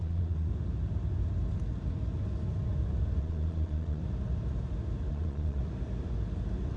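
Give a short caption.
Steady cabin noise inside an Embraer E175 regional jet with twin GE CF34 turbofans: a low rumble with faint steady engine tones above it, as the plane rolls on the ground after landing.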